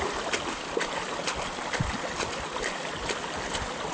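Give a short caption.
Bicycle tyres pushing through shallow floodwater: a steady rushing, sloshing splash of water, dotted with many small sharp ticks.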